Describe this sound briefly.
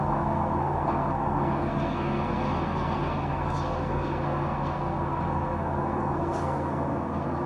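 A steady low hum or drone made of several held low tones, with a few faint taps.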